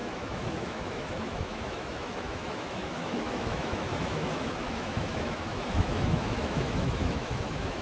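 Steady rushing hiss of sea water washing through a rocky, pebbled cove, with a few low wind buffets on the microphone a little past the middle.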